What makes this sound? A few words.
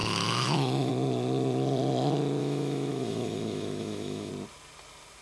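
cat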